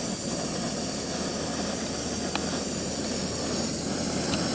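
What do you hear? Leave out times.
Snow Peak GigaPower canister stove burning at full flame under a small pot of water: a steady rushing burner noise.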